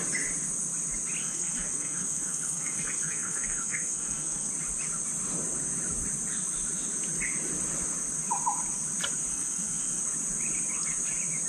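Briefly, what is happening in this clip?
Steady, high-pitched drone of a forest insect chorus, with a few scattered sharp clicks.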